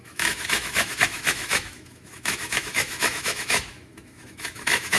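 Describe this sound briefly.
An apple being grated on the largest holes of a metal box grater: rasping strokes in four quick runs with short pauses between them.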